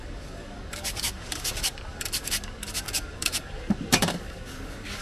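Metal hand grater rasping in about six quick scraping strokes as food is grated over a plate. This is followed by a sharper knock and clatter about three and a half seconds in.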